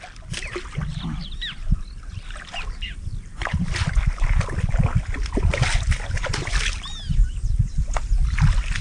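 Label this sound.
waves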